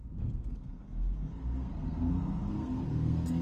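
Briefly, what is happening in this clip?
Heater blower of a 1999 Honda Acty truck running at speed, rushing air at the dash vent over the idling engine. It drops to a quieter run with a few handling clicks.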